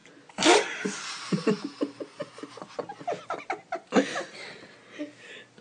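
People laughing hard: a sudden loud outburst about half a second in, then a run of quick, short laughs and another outburst midway.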